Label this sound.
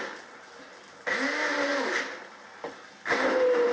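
blender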